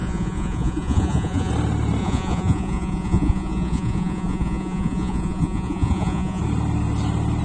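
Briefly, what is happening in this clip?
Sonalika 50 RX Sikandar tractor's diesel engine running steadily as it pulls a Shaktiman rotavator through wet paddy mud.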